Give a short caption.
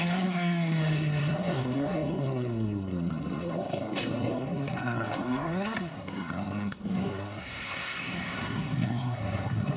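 Rally car engines at full throttle on a stage, the pitch climbing and dropping again and again through gear changes and lifts as a car comes up to the corner and passes.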